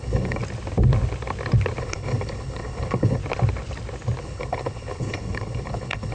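Kayak paddling on calm water: faint irregular paddle splashes and drips with scattered small clicks, and two dull low thumps about a second and a half and one and a half seconds in.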